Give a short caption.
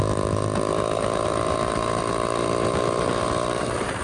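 Hero Splendor motorcycle's small single-cylinder four-stroke engine running under throttle.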